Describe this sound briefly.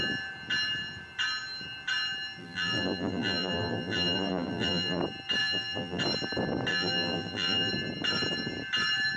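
AMT commuter train of Bombardier bilevel coaches running past.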